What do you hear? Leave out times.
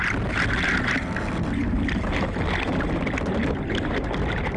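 Sea water and spray rushing around a camera, dense and crackling with many small splashes over a steady low rumble.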